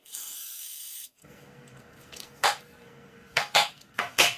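Cordless drill boring into the metal housing of a BMW electric water pump to drill out the pins holding its back piece: a short burst of drilling with a high motor whine, a brief stop, then about another second of drilling. In the last two seconds, several sharp metallic clicks and knocks of tools on the pump, louder than the drilling.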